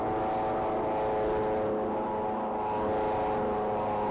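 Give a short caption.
Propeller aircraft flying low overhead.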